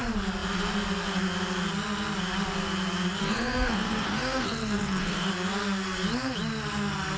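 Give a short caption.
Hexacopter's six brushless motors with 10-inch propellers heard from the onboard camera: heavy wind rumble on the microphone during a fast descent.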